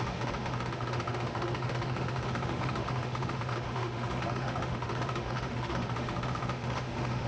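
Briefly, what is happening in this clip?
Trophy truck's race engine idling loudly and steadily.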